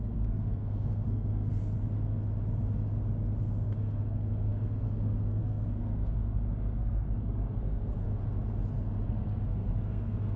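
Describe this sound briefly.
A car's engine and road noise heard from inside the cabin while driving.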